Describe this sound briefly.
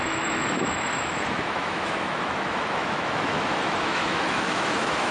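City traffic passing on a wet road: a steady hiss of tyres on wet pavement mixed with car engines.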